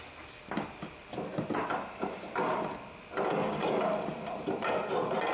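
A greased new upper ball joint being fitted by hand into the front suspension: irregular clunks, scrapes and rattles of metal parts knocking together, more frequent and louder in the second half.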